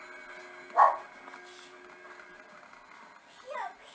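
A dog barks once, loudly and briefly, about a second in, and gives a shorter falling call near the end, over a faint steady hum.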